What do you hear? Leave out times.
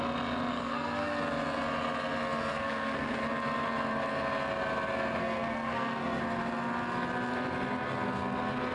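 Several outboard race boats running flat out in a pack, their engine notes layered at slightly different pitches and drifting a little as they pass. Light wind noise on the microphone.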